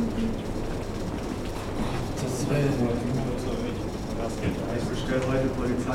Passage Airport to Trainstation, Frankfurt am Main, Deutschland - Corona Anouncement
Another recording of this aisle, now some people are passing, some policeman passes by talking (what is he doing there, meaning me with the recording device), again the anouncement is made that people should not be in masses - which would have been a good reminder at the main station at this day but not here, in this very empty hall...